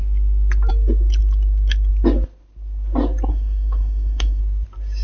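A man chewing a mouthful of mutton biryani eaten by hand, with scattered short mouth clicks. A loud low hum runs underneath and cuts out briefly twice.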